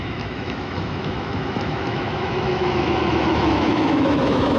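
Ford F-550 ambulance driving past: engine and tyre noise grows louder as it approaches and is loudest about three and a half seconds in. A tone in it drops in pitch as the vehicle goes by near the end.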